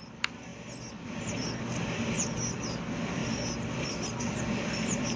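Northern cardinal nestlings begging for food: a rapid run of short, high-pitched chirps and squeaks.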